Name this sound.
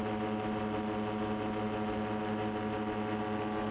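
engine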